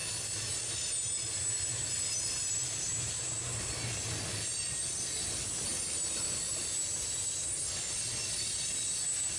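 CSX double-stack intermodal train's loaded well cars rolling past at steady speed: a continuous rumble of wheels on rail, with a thin high squeal from the wheels.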